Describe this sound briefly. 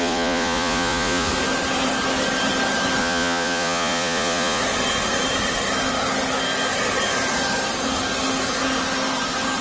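Harbor Freight Portland 12-amp corded electric 3-in-1 blower vacuum mulcher running steadily in blower mode.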